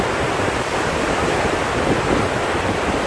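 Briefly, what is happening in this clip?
Small sea waves breaking and washing over a sandy beach, a steady surf wash, with wind buffeting the microphone.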